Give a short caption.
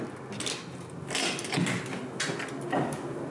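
Irregular knocks and clunks of hand tools and a Land Rover Series 3 windscreen frame being worked loose and handled.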